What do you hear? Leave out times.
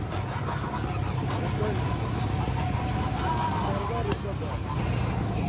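Gas go-kart engines running as karts climb a steep ramp, a steady mechanical hum, with people talking nearby.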